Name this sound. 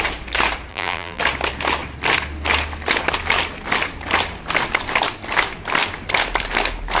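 clapping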